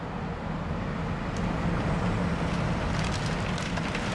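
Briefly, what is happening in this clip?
Excavator engine running steadily.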